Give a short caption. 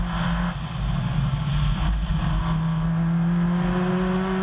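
Subaru rally car at full pace, heard from inside the cabin: the engine climbs in pitch through the gears and drops at each shift.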